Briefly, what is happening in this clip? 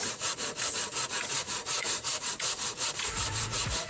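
Handsaw cutting through a green bamboo pole with quick, even back-and-forth strokes.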